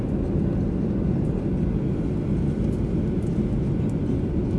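Steady cabin noise inside a Boeing 737-800 in flight: a low, even rumble of its CFM56 engines and the airflow.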